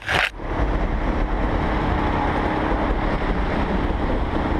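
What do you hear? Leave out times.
Dirt bike engine revving up and down again and again under a riding throttle, its pitch repeatedly climbing and dropping. A few sharp knocks cut through.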